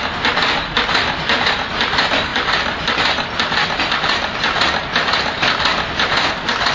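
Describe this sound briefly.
Cam-driven wire-forming machine running, cutting and bending steel wire into small clips, its slides and tools clattering in a fast, even train of clicks.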